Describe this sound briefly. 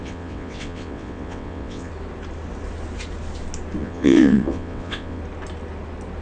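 Close-miked chewing of frozen cheesecake, with many small clicks of the mouth.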